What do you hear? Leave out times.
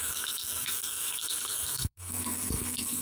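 Sliced onions frying in hot oil in a wok: a faint steady sizzle with scattered crackles and light taps of a wooden spatula, as the onions are lightly browned.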